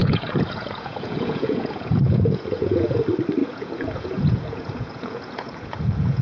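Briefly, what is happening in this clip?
Underwater recording from a waterproof camera.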